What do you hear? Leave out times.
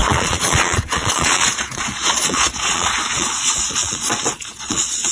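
Rustling and crinkling as jewelry and its packaging are handled and sorted, with a few small clicks.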